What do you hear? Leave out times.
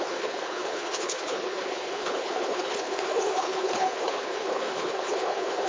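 Guava being sliced on a boti, a curved blade fixed upright on a wooden plank: faint scattered clicks and scrapes of the blade cutting firm fruit, over a low steady hiss.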